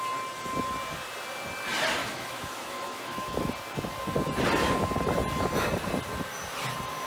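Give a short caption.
Fanuc Robodrill Alpha T14iA CNC drilling centre running a machine cycle.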